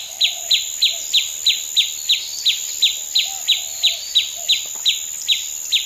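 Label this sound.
insects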